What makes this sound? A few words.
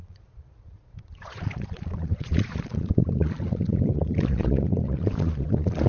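wind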